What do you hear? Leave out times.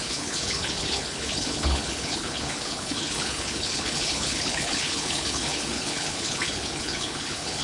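Chicken legs deep-frying in hot oil in a Dutch pot, a steady sizzle with faint crackles.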